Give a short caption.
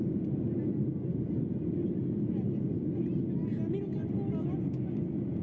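Jet airliner cabin noise during the descent to land: the engines and the air rushing past the fuselage make a steady, low, unchanging drone.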